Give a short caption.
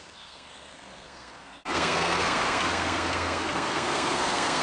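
Small birds chirping and twittering in short, high calls over a quiet outdoor hush.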